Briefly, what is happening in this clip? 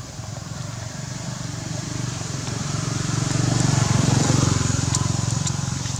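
A motor vehicle passing by.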